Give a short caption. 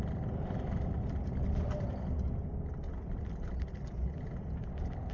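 Heavy truck driving, heard from inside the cab: a steady diesel engine drone and road rumble, with small rattles.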